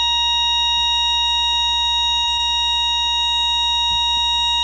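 Small loudspeaker driven by a 555 timer astable oscillator, sounding a steady high-pitched tone from its square-wave output.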